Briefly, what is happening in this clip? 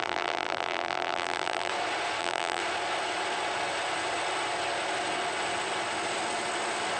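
Metal lathe running steadily under a turning cut, the tool machining the register step on a model engine's cylinder head and throwing off stringy chips. Gear noise from the lathe and the sound of the cut hold an even level throughout.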